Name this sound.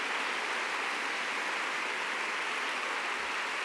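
audience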